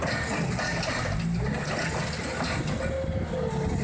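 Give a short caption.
Bobcat T300 compact track loader's diesel engine working under load as its bucket pushes against a palm trunk, the engine pitch rising and falling, with repeated knocks and clanks from the tracks and bucket.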